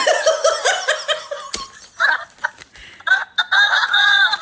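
Hearty laughter: a rapid run of ha-ha pulses, then breathy gasps and a longer laughing burst near the end. A single sharp click comes just before two seconds in.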